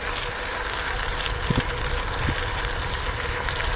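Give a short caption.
Wind noise on the microphone and bicycle tyres rolling over a crushed-stone gravel trail: a steady low rumble, broken by scattered clicks and knocks from stones and bumps, with a faint steady hum throughout.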